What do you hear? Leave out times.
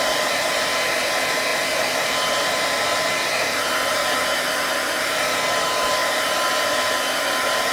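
Hair dryer running steadily: an even, unchanging rush of blown air with a thin steady whine over it.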